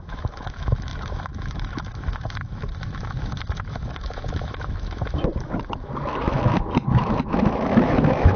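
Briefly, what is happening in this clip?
Muffled underwater water noise picked up by a camera beneath the surface, gurgling with low rumbles and a faint steady whine.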